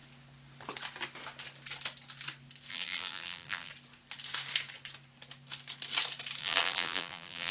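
Foil wrapper of a Magic: The Gathering booster pack crinkling and crackling as it is handled, in repeated bouts over several seconds.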